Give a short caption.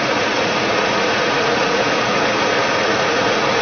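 Knee mill running steadily with the edge finder in its spindle.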